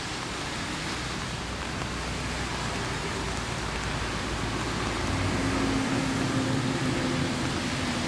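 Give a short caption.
Steady rain falling on wet ground and puddles.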